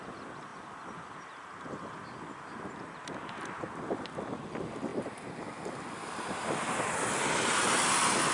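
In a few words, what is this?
traffic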